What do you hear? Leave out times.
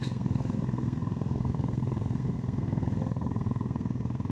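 Motorcycle engine running steadily while riding, heard from the rider's seat.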